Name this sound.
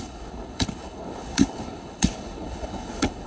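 hammer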